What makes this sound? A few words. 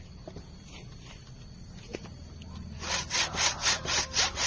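hand saw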